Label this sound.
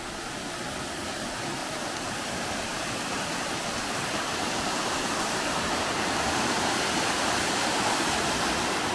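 stream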